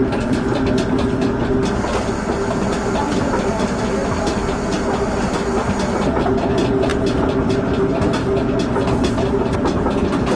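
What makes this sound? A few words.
kitchen equipment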